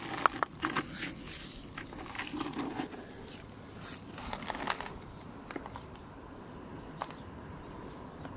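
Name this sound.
shells and pebbles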